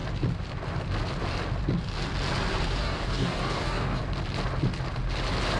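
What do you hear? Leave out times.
Steady rain falling on a moving car, with the hiss of tyres on a wet road under a constant low hum from the car.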